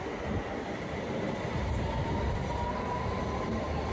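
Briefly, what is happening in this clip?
London Underground S8 Stock train pulling out and accelerating away, its traction motors giving a rising whine over the rumble of the wheels on the rails.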